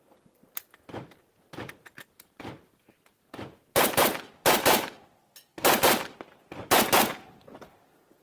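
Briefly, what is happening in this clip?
AK-74 rifle (5.45×39 mm) fired in quick double taps at practical-shooting targets.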